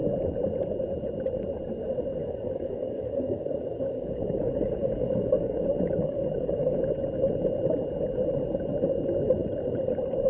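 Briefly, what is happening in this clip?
Steady, muffled rush of water heard through an underwater camera while it is submerged, with a faint steady high-pitched whine above it.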